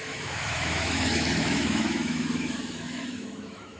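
A motor vehicle passing by: engine and road noise swell to a peak about one and a half seconds in, then fade away.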